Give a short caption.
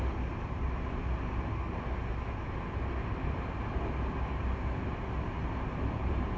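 Kobe Municipal Subway 6000 series train running, heard from inside the car.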